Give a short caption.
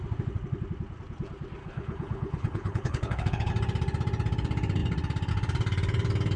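Motor outrigger boat's (bangka) engine running under way, its speed rising and falling several times.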